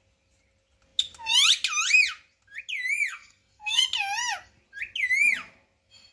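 Rose-ringed (Indian ringneck) parakeet vocalizing: four warbling, whistle-like calls with wavering, swooping pitch, starting about a second in.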